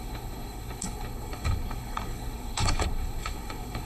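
A few scattered computer keyboard and mouse clicks, with a louder pair of clicks about three seconds in.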